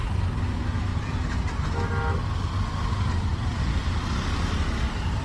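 Street traffic running with a steady low rumble, and a short vehicle horn toot about one and a half seconds in.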